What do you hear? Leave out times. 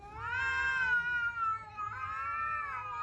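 A cat yowling at another cat in a standoff: three long, drawn-out wails with short breaks between.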